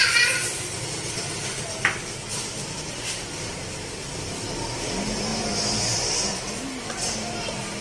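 Large aluminium pot of milk at a boil on a gas stove, bubbling and hissing steadily as a spatula stirs through it, with a short click about one and a half seconds in.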